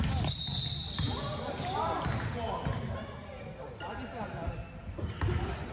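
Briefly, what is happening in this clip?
Live basketball play in a gymnasium: the ball bouncing on the hardwood floor amid shouting voices from players and spectators, echoing in the large hall.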